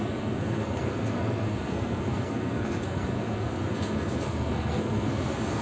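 Steady low rumble of vehicles, with no distinct events.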